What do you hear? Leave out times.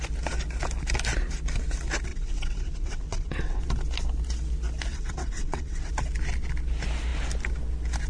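Thin wooden 3D-puzzle pieces for a model stroller clicking and knocking together as they are handled and pressed into their slots, close to the microphone.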